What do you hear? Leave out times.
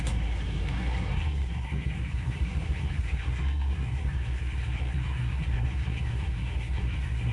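2008 Jeep Grand Cherokee Hemi V8 with a plain pipe welded in where the muffler was, running loud and heard from inside the cab as the car creeps forward.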